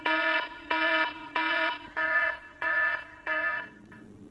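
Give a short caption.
Phone alarm beeping.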